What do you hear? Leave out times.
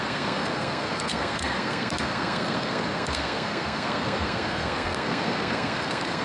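Steady rush of water along the shore, with a few light clicks and knocks as a hand auger is handled and its bit is set against a pine log round.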